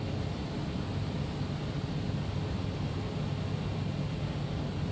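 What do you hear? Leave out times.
SCM Tech Z2 CNC woodworking machining centre running, with a loud, steady mechanical noise and a low hum.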